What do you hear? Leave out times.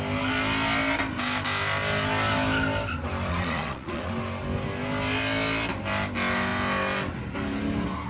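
Pickup trucks doing donuts.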